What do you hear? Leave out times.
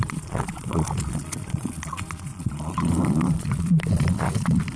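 Water sloshing and gurgling around a camera held underwater in shallow sea, an uneven low rumble that swells and fades, with many scattered sharp clicks.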